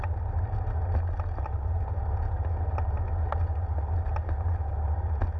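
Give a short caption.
Bicycle rolling over a wooden boardwalk, heard through a handlebar-mounted GoPro in its housing: a steady, loud low rumble of wind and tyre-on-plank vibration, with scattered light clicks and rattles.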